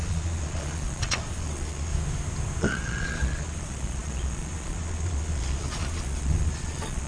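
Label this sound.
bolt and spanner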